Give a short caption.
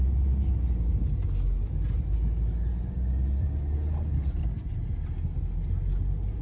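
Car driving slowly, heard from inside the cabin: a steady low rumble of engine and road noise.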